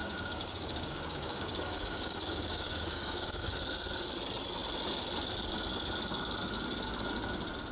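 Roundhouse Lady Anne live steam garden-railway locomotive running past with rapid, hissing exhaust chuffs. The sound grows louder as it passes closest, about three to four seconds in, then fades away.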